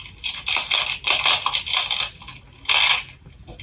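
Pencil shading on paper: quick, scratchy back-and-forth strokes, several a second, stopping about three seconds in.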